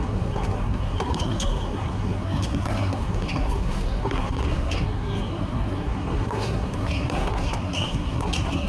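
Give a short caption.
Tennis rally on a hard court: sharp pops of racket strikes and ball bounces at irregular intervals, with the players' footsteps, over a steady low rumble.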